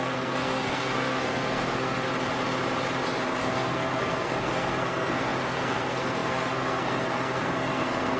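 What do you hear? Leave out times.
Hydraulic power unit of an H-beam pile extractor running steadily under load while the extractor's cylinders extend and pull the pile: an even, unchanging mechanical drone.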